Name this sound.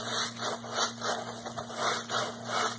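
sponge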